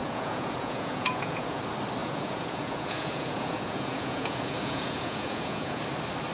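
A spoon clinks once against a serving bowl about a second in, over a steady hiss from the chicken cooking on the gas grill.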